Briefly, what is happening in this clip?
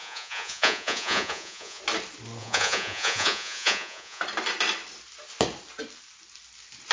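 Pajeon sizzling in oil on an electric griddle, a steady hiss.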